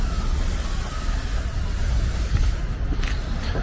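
Outdoor background of steady road-traffic hiss, with a low, uneven rumble of wind on the microphone.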